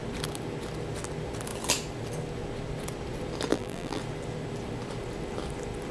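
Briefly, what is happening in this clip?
Rabbit biting and crunching a raw carrot.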